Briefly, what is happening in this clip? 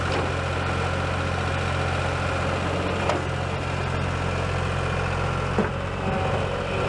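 A New Holland LX885 skid steer's 3.2-litre three-cylinder turbo diesel runs at a steady speed while the machine drives and turns on gravel. A few light knocks can be heard over the engine.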